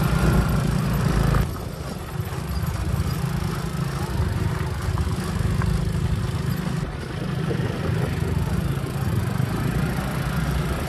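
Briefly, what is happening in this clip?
Motorcycle engine running steadily while riding, a continuous low hum.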